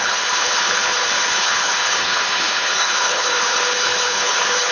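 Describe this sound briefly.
Makita RT0700 compact router spinning a 5 mm two-flute end mill at about 30,000 rpm, milling 2 mm deep into an aluminium bar. It gives a loud, steady high whine with cutting noise over it.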